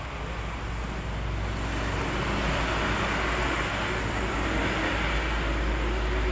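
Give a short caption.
Road traffic going by.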